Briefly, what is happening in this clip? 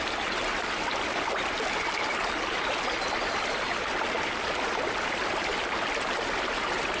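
A steady, even rushing noise like running water, unchanging throughout.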